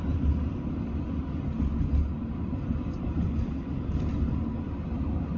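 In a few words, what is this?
car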